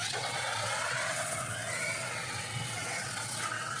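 DEERC brushless RC monster truck driving on concrete: a steady hiss from the motor and tyres, with a faint whine that rises and falls in pitch and a click about a third of a second in.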